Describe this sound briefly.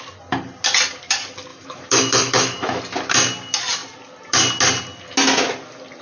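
Metal ladle stirring mutton pieces in broth in an aluminium pressure cooker: the liquid sloshes in a series of irregular strokes.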